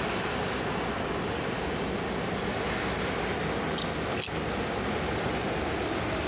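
Steady rumble of a loaded container barge under way on the river, with a faint high pulsing tone running over it and one sharp click about four seconds in.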